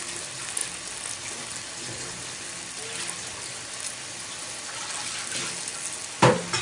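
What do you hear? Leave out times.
Sauce simmering in a frying pan around battered vegetables: a steady sizzling hiss with fine crackling.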